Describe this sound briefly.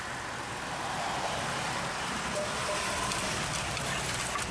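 Steady road traffic rumble, with a wooden pestle knocking in a clay mortar and a spoon scraping as green papaya salad is pounded and tossed.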